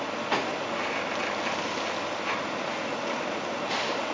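Excavator running steadily while demolishing a concrete viaduct, with a few sharp knocks from its attachment or the concrete, the loudest about half a second in and another near the end.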